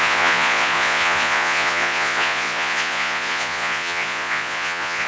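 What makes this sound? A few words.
crowd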